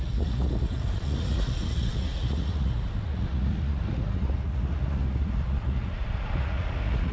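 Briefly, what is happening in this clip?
Wind buffeting the microphone, a heavy rough rumble throughout.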